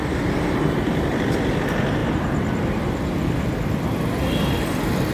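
Steady road traffic noise of cars and motorbikes passing on a busy street, a constant rumble.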